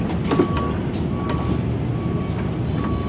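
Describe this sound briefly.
A vehicle's reversing alarm.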